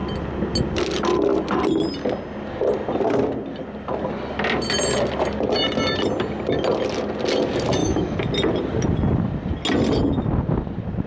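Irregular metallic clinks and clanks, several with a short ringing after the strike, over a low steady rumble.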